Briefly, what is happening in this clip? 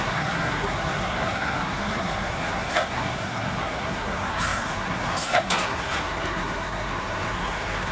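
Ford L8000 truck engine running steadily at low speed, with a few brief sharp clicks.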